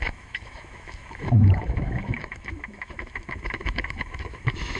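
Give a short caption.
A diver's regulator breathing underwater.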